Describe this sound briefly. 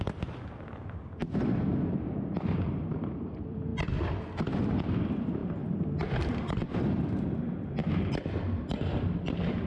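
Consumer fireworks going off at close range.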